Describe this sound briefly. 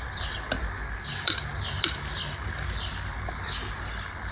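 Small birds chirping and twittering over a low steady rumble.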